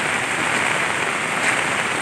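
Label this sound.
rain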